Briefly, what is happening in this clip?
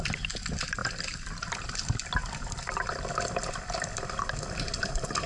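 Underwater sound through an action camera's housing during a freedive: a steady watery wash with scattered clicks and taps.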